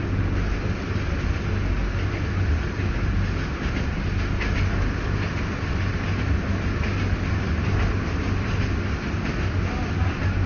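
Passenger train carriage running at speed, heard from inside: a steady rumble of wheels on the rails, with a few faint clicks.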